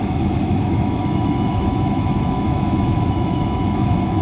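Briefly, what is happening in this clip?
Boeing 747-400 cabin sound: the Rolls-Royce RB211 jet engines give a steady hum with a whine on top.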